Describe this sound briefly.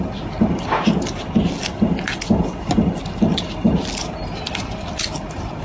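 Gloved hands tearing the heads and guts from small horse mackerel.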